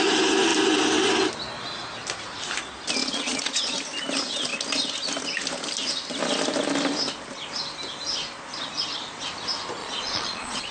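A gas torch rushes steadily as it fires the charcoal in a samovar's firebox, cutting off about one and a half seconds in. Then water trickles and splashes from a garden tap over hands being washed, with birds chirping.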